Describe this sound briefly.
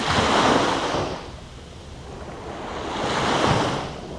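Small waves breaking and washing up a sandy beach.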